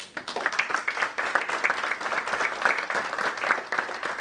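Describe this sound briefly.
A small seated audience applauding.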